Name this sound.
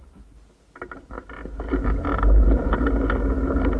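bicycle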